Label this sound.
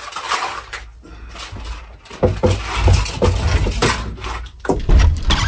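electric shaver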